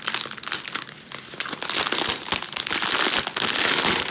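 Clear plastic kit bag crinkling in short, irregular crackles as hands work it open, with the bagged packets of diamond-painting drills inside it. Sparse about a second in, then busier.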